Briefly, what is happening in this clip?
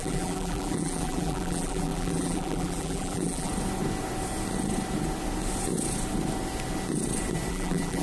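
Tabby cat purring contentedly while its head is stroked.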